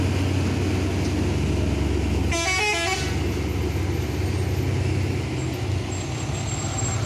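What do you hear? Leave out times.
Heavy diesel engines of trucks and a tour bus running as they labour up a steep grade and pass close by, with a vehicle horn tooting.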